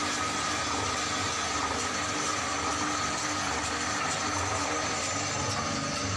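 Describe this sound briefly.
A plastic colour mixer running: the motor spins the blades in the stainless steel drum, churning plastic granules with colourant. It gives a steady mechanical running sound with a constant tone and the hiss of tumbling granules.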